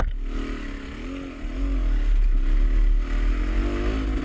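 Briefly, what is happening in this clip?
Dirt bike engine revving up and down as it is ridden over a rough trail, with wind and vibration rumbling on the microphone.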